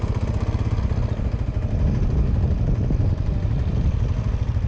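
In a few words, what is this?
motorcycle engine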